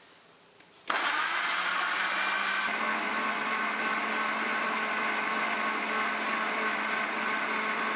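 Electric blender jar switched on about a second in, starting suddenly, then running steadily as it blends grapes, apple pieces, sugar and salt into juice.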